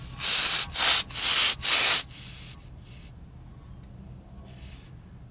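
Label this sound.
air valve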